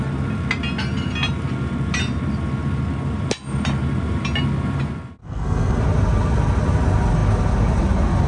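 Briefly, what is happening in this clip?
Scattered sledgehammer and hammer blows on steel bars, with sharp metal clinks, over a steady low hum. The sound breaks off abruptly several times.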